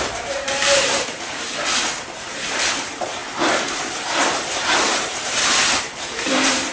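A utensil scraping and swishing through thick batter in a plastic mixing bowl, folding in beaten egg whites with short, repeated strokes about once a second.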